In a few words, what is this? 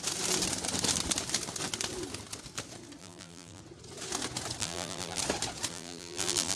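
pigeon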